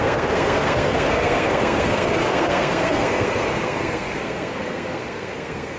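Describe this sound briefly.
Ocean surf.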